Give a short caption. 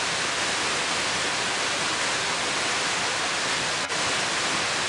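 Multi-tiered waterfall cascading over terraced rock: a steady, unbroken rush of falling water.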